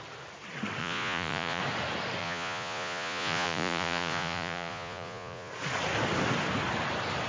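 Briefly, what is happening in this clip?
Ocean surf washing onto a beach.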